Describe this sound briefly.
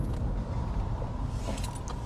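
Steady low rumble of a car driving, heard from inside it.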